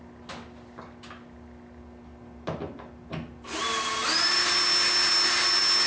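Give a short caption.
A few light clicks and taps.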